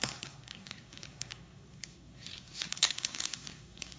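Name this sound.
plastic packaging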